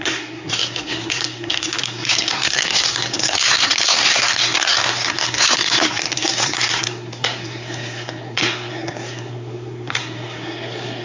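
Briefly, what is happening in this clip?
Foil trading-card pack wrappers crinkling as they are handled and opened.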